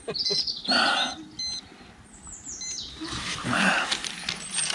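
Birds chirping, a few short, high whistled calls, over faint rustling.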